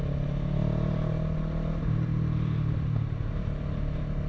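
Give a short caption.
Kawasaki ER-6n's parallel-twin engine running under way, its pitch climbing and stepping several times as it accelerates and shifts through the gears.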